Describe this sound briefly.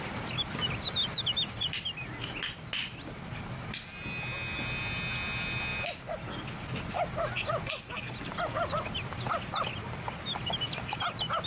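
Birds chirping.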